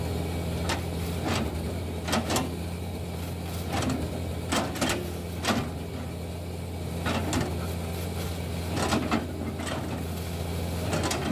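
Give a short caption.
Excavator's diesel engine running steadily, with repeated sharp cracks and thuds at irregular intervals as its knife bucket chops into a felled oil palm trunk.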